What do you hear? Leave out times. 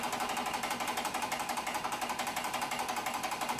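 Wilesco toy steam engine running, its steam cylinder chuffing in a rapid, even beat as the flywheel spins.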